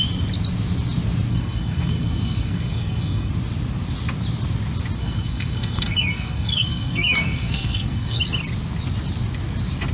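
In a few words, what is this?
ratchet wrench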